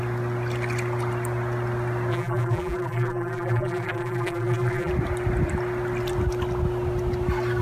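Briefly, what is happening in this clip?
A steady low hum over a soft rushing hiss of river water.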